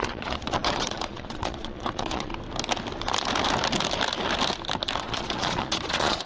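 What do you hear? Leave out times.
Cereal packaging being handled and opened: the plastic inner bag of a cereal box crinkling and rustling as it is pulled from the cardboard box and torn open, with the cereal shifting inside and small knocks of cardboard on the table.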